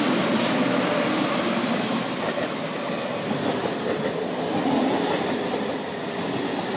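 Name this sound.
passing train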